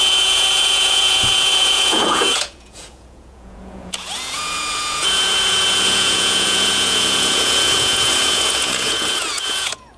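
Cordless drill running against the bus's metal body in two runs: a short one of about two and a half seconds, then a longer one of about six seconds that rises in pitch as it spins up and then holds a steady whine.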